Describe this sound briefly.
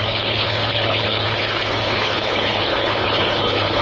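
Praga V3S trial truck's engine running hard as the truck climbs a steep dirt slope, a steady high-revving drone.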